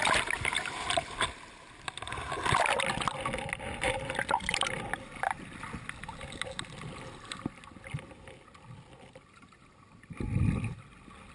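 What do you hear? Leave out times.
Shallow surf heard underwater through a waterproof camera housing: waves surge over rocks with rushing, bubbling water.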